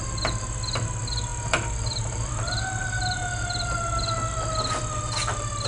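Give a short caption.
A siren wailing.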